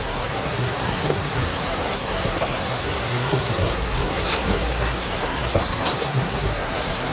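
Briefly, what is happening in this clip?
A river stream running steadily, with a few light clicks of a knife cutting vegetables over the pot.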